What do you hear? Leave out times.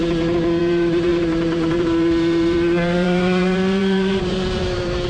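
A small engine running hard at high revs on the move.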